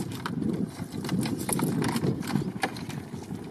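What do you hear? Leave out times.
Scattered clicks and rattles of a wet fishing net and its catch being handled, with eels, crabs and small fish going into a plastic crate. Under them runs a low, uneven rumble.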